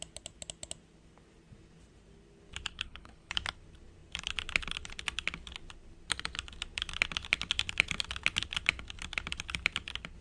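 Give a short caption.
Mechanical keyboard with lubed Akko CS Jelly Black linear switches, plate foam and case foam being typed on fast.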